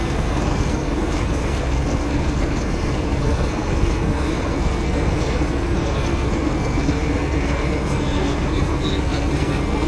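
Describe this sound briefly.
Fishing boat's engine running steadily, a constant low drone and hum with no change in speed.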